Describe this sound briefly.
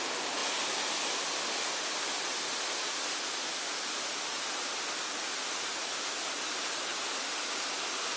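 Waterfall cascading down a cliff face and splashing into the water at its foot: a steady, even rush of falling water.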